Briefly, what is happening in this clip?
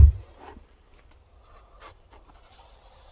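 Handling noise from parts and tools being worked on a bench.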